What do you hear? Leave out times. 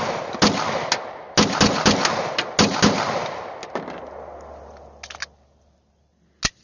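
Beretta 92FS 9mm pistol being fired: a few light clicks first.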